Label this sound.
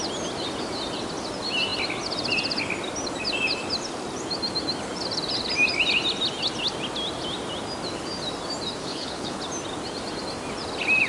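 songbird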